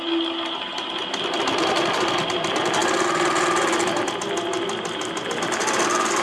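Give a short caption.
An Innova longarm quilting machine with AutoPilot stitching by itself under computer control, a rapid, even run of needle strokes over the machine's running noise.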